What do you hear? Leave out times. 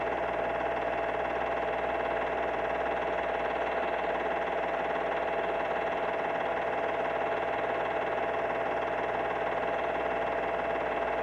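Steady, unchanging hum made of several held tones over a hiss, with no rise, fall or break.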